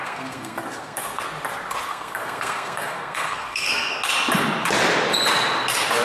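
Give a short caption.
Table tennis rally: the celluloid ball clicking off the bats and the table in a quick, irregular series of sharp pings, echoing in a large hall.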